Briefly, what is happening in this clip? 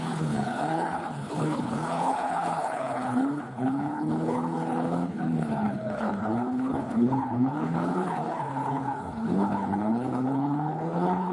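Competition cars driven flat out through a cone slalom: the engines rev up and drop back again and again as they swing between the cones, with tyres squealing.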